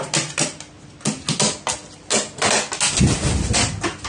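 A crow's beak tapping on a metal-topped table as it pecks up boiled beans: an irregular run of sharp taps. A low rumbling rustle comes near the end.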